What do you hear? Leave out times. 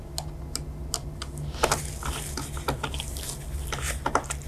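T20 Torx screwdriver tightening a CPU heatsink screw, giving a run of small irregular clicks and ticks, with a faint steady low hum underneath.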